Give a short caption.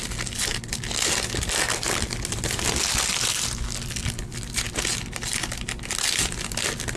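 Foil wrappers of 2017-18 Optic basketball card packs being torn open and crinkled by hand, in many irregular bursts.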